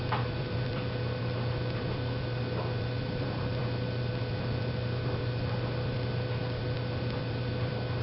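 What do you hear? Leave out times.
Steady low electrical hum with a few fainter high steady tones over it. A handful of faint ticks now and then.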